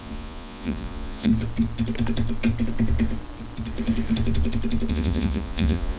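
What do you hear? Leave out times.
Computer keyboard keys being tapped: a few scattered taps.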